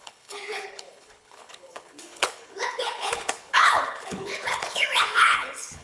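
Children talking and exclaiming in unclear words, with a few sharp clicks as clear plastic toy packaging is handled.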